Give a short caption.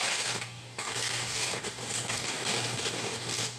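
Spoon stirring thick cake batter in a plastic bowl.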